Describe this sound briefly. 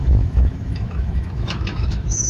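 Vehicle cabin noise on a rough gravel road: a steady low rumble from the engine and tyres, broken by frequent knocks and rattles as the vehicle jolts over stones and potholes.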